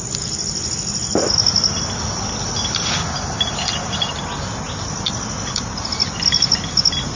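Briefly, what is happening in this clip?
Insects trilling steadily at a high pitch, the trill pulsing on and off.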